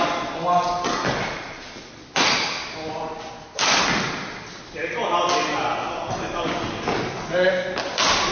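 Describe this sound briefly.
Badminton rackets striking a shuttlecock in a doubles rally.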